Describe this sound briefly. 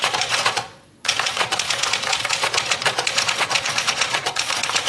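Remington 666 portable manual typewriter (a rebranded late-1960s Brother) being typed on at speed: a fast, uneven clatter of type bars striking the platen.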